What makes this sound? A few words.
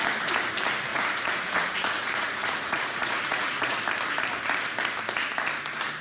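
applause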